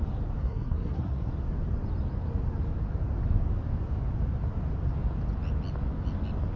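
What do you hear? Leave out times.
Outdoor street ambience: a steady low rumble.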